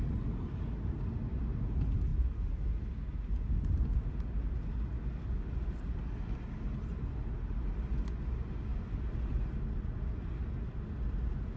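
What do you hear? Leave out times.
A car driving along a town road.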